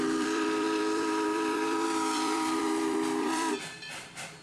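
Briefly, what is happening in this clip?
Baldwin 2-8-0 steam locomotive's chime whistle, several notes at once, blowing long, long, short, long: the standard grade-crossing signal. Its exhaust beats steadily between the blasts. After the last blast the passenger cars roll past with a rhythmic clickety-clack of wheels over rail joints that grows louder.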